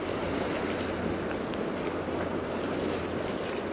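Small waves lapping in shallow seawater, with wind on the microphone: a steady wash with a few faint small splashes.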